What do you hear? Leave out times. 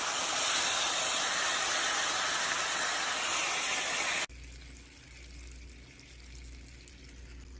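Loud sizzling of seafood and crab paste sauce on a hot sizzling plate.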